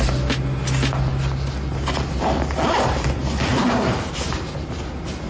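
A zipper being pulled in a few separate strokes, likely on a bag or clothing while getting ready for the gym.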